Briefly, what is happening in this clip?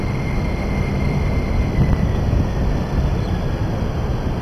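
MTR East Rail Line electric multiple-unit train moving slowly away, a steady rumble with a high whine that holds.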